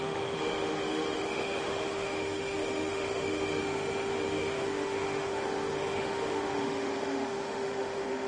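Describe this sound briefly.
2000 Kenmore Progressive canister vacuum running, with its power nozzle working over carpet: a steady motor hum under a high whine that wavers slightly in pitch. The canister holds the larger early Panasonic-built motor, which sounds odd for this line.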